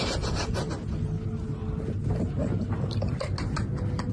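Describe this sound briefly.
Thin plastic glove crinkling and rustling as a hand holds food up to a cat.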